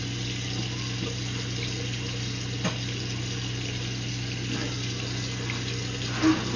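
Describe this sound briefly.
Bathroom tap running steadily into a sink, with warm water being run for face washing.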